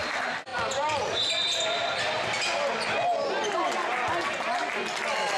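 Basketball bouncing on a hardwood gym floor amid players' and spectators' voices in a large gym; the sound drops out briefly about three quarters of half a second in.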